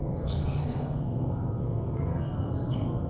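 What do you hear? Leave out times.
Outdoor ambience: a steady low rumble of background noise with scattered bird chirps and calls.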